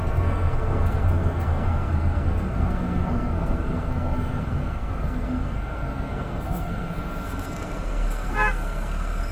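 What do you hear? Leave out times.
Engine and road noise inside a moving bus.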